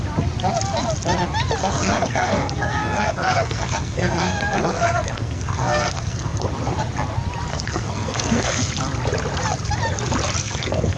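A flock of domestic geese honking, with many short calls overlapping, busiest in the first half.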